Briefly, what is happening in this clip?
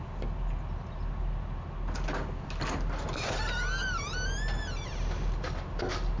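A hinged door being unlatched and swung open.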